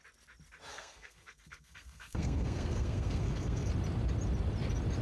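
A dog panting faintly. About two and a half seconds in, this cuts suddenly to the loud, steady noise of a four-wheel-drive ute driving along a dirt track.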